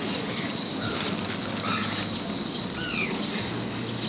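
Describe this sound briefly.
Small birds chirping in short calls throughout.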